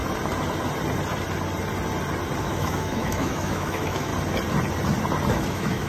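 Pot of soup boiling hard on a gas burner: a steady hiss and bubbling, with a few faint clicks as a metal spoon goes into the pot.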